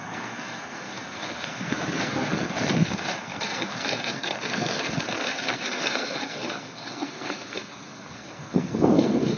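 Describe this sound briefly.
A husky tugging and dragging a black corrugated plastic drainage pipe over gravel and dirt.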